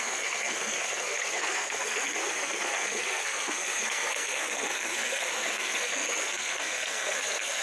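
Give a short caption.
Shallow rocky stream babbling and trickling over stones.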